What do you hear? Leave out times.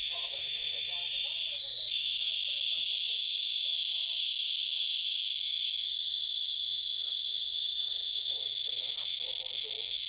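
Gamma spectrometer's audio output: a dense random patter of low blips with scattered higher pips, the low sound mostly from technetium-99m gamma rays in a patient and the high pips from natural background radiation.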